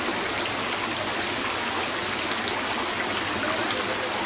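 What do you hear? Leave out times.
Shallow river water rippling steadily over a rocky riffle.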